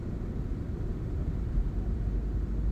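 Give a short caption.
Car interior noise while driving on a wet road: a steady low rumble of engine and tyres.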